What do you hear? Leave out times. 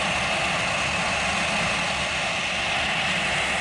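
Aircraft engines running steadily: the twin jet engines of a taxiing Airbus A320-family airliner mixed with the four-engine turboprop drone of a C-130 Hercules.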